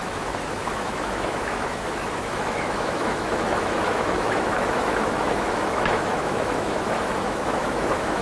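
Shallow stream flowing over stones, a steady rushing that slowly grows louder, with a single sharp click a little past the middle.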